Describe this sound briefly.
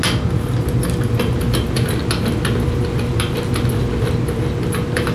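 Scattered light clicks and taps of metal parts being handled as the collet of a Huck nose assembly is screwed by hand onto the piston of a Huck 2624 PTD lockbolt tool.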